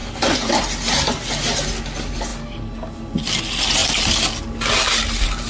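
Short, irregular bursts of rustling and handling noise while a takeout burger and fries are eaten and passed around.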